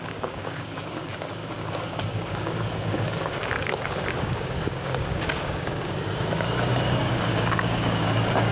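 Toyota Tacoma pickup's engine running at low speed as the truck crawls over a rocky dirt trail, its tires crunching on loose stones. The engine hum grows louder in the second half as the truck comes close.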